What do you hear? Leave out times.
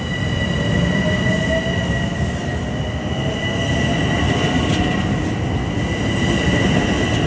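Long Island Rail Road M7 electric multiple unit accelerating past the platform.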